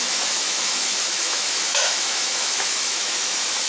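Steady background hiss, with one short sharp click about halfway through.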